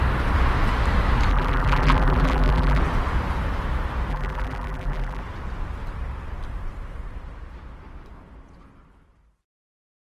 Binckhorst, Laak, The Netherlands - Saturday harbour ambience
A "quiet" saturday in the harbour.
Binaural recording (dpa4060 into fostex FR2-LE).
Binckhorst Mapping Project.